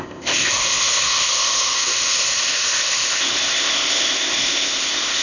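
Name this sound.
tap water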